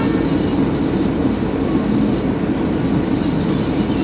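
Steady low hum of a stationary car with its engine idling, heard from inside the cabin. A brief high chirp sounds just after the start.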